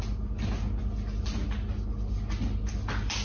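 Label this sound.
grappling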